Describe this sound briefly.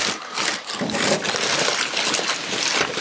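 Plastic packing bag crinkling and rustling irregularly as a boxed item is pulled out of it and up out of a cardboard carton.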